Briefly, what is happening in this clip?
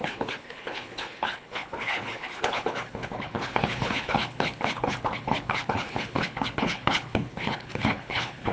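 Plastic spatula stirring batter in a plastic mixing bowl: quick, repeated scraping strokes.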